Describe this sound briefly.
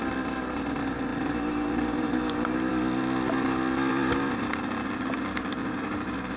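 Trail motorcycle engine running steadily while riding, with scattered sharp ticks and knocks.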